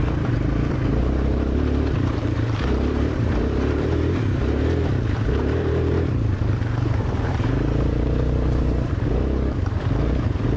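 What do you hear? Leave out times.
Sport quad's single-cylinder four-stroke engine running while being ridden, its pitch stepping up and down several times as the throttle opens and closes.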